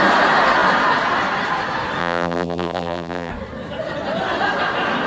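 Studio audience laughing, loudest at the start and dying down over the next few seconds.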